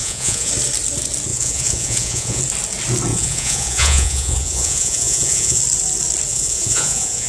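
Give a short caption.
Butter-spread sandwich sizzling in a non-stick frying pan as a plastic spatula presses it down.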